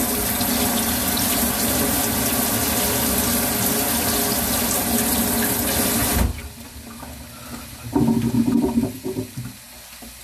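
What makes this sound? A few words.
water tap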